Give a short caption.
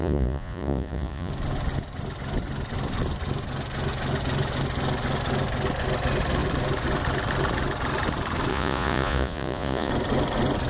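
Vauxhall Corsa C's Z10XE 1.0-litre three-cylinder Ecotec petrol engine idling steadily.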